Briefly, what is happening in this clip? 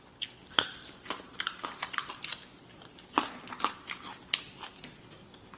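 Two people chewing chicken wings: irregular wet mouth smacks and small sharp clicks from eating.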